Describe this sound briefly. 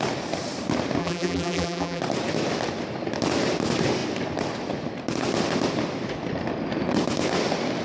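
Fireworks and firecrackers going off all over a town, a dense, continuous barrage of bangs and crackles overlapping without a pause.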